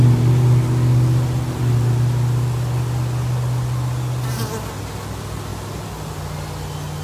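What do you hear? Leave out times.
A man's low, steady hum held on one long out-breath as qigong toning into the heart.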